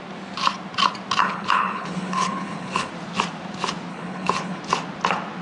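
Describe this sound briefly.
Kitchen knife chopping onion finely on a wooden cutting board.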